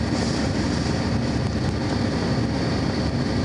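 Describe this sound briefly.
Steady cabin noise of a jet airliner climbing after takeoff: engine and rushing-air noise heard from inside the passenger cabin, with a faint steady hum underneath.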